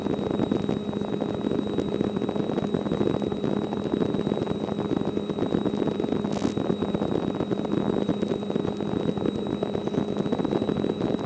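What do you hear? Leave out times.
Small helicopter in cruise: the steady cabin drone of engine and rotor, with a low hum and a thin high whine held level, and a few faint clicks.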